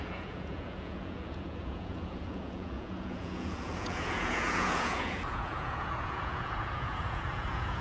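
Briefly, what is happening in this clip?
Jet airliner engine noise mixed with road traffic.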